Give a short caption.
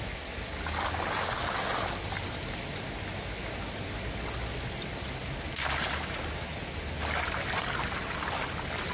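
Flowing river water over a steady low rumble.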